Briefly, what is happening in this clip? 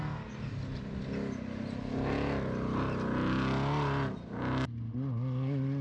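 Off-road race vehicle engines running and revving, their pitch rising and falling again and again, with more than one engine heard.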